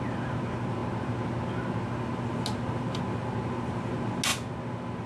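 Front-panel storage switches of a Tektronix Type 564 storage oscilloscope being flipped: two faint clicks a little past halfway, then one sharp, louder click near the end. A steady low hum runs underneath.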